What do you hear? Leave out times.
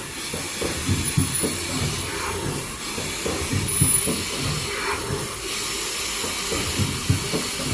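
Automatic KN95 mask production line running: a steady machine hiss and clatter.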